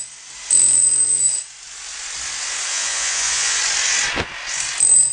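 A power tool switched on and off in bursts of just under a second, each with a hum and a high whine. Between the bursts there is a rising hiss.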